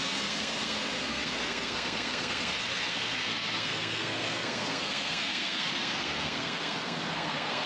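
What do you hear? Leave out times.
Steady hiss of rain and traffic on wet city streets.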